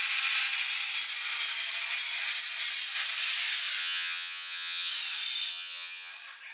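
Corded circular saw ripping through a plywood board with a loud, steady high whine and rasp. About three and a half seconds in, the whine rises briefly as the blade clears the board, then falls away as the motor winds down.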